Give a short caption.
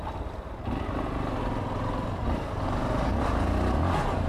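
Motorcycle engine running at low speed.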